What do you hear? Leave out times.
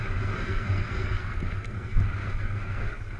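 Downhill mountain bike descending a rocky dirt trail at speed: wind rumbling on the camera microphone, with tyres rolling over dirt and stones and frequent knocks and rattles from the bike over rough ground.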